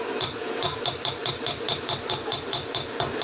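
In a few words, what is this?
spatula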